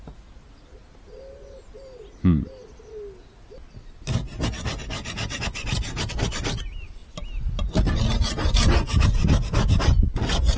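Steel scraper blade rasping over a painted roof panel, scraping off crusted lichen and moss to bare the surface. The quick strokes start about three and a half seconds in and come in several runs with short pauses.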